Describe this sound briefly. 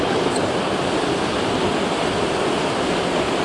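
Fast, shallow river riffle rushing steadily over rocks.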